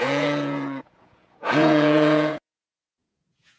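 Two long, low, moose-style lowing calls, each about a second and held at a steady pitch, with a short gap between; the second cuts off abruptly into silence.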